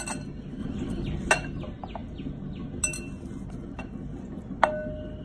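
Metal murukku press cylinder clinking against a glass mixing bowl while dough is packed into it by hand: a few quick light clinks at the start, then three sharp clinks about a second and a half apart, the last ringing on briefly.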